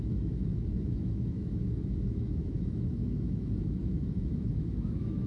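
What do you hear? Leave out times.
Cabin noise inside a Boeing 737-500 on approach: the steady low roar of its CFM56-3 turbofan engines and the airflow over the fuselage.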